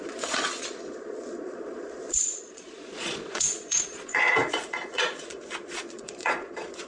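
Pieces of metal clinking and scraping as they are handled and set down: a handful of sharp ringing clinks, the loudest about two and a half seconds in, then smaller knocks, over a steady low hum.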